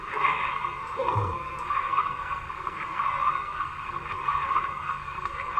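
Playback of a night-time field recording: steady hiss with a few faint short sounds, one sliding down in pitch about a second in, which the listeners liken to someone clearing their throat and saying something.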